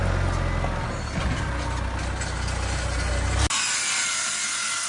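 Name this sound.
circular saw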